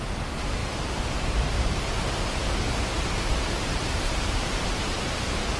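Steady wind noise in the woods: an even hiss with a low rumble of wind on the microphone, rising slightly about half a second in and holding.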